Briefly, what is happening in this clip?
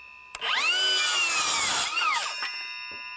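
Milwaukee M18 FUEL 6-1/2-inch brushless circular saw (2833-20) making quick crosscuts through a 2x6: a high motor whine that sags in pitch while the blade is in the wood and glides down as the saw spins down after each cut. Three runs.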